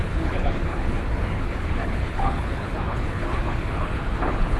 Linsen N. Rd., Zhongshan Dist. - Walking on the road
Walking on the road, Environmental sounds, Traffic Sound, Binaural recordings, Zoom H4n+ Soundman OKM II